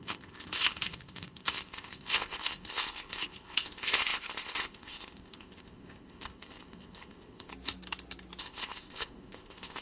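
Foil wrapper of a 2020 Donruss Optic football trading-card pack crinkling and being torn open by hand, in several bursts of crackling with sharp clicks, loudest about half a second in and again around three and a half to four and a half seconds in.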